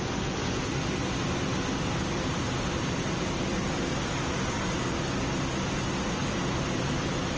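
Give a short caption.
Steady rush of air streaming over a glider in flight, heard from inside the cockpit: an even, unbroken whoosh with no engine behind it.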